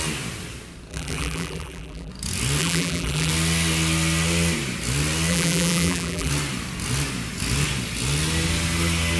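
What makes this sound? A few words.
chainsaw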